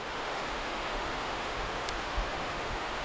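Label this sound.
outdoor ambience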